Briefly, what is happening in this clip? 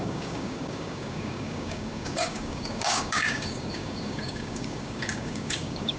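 Wire hand whisk beating egg in a glass bowl.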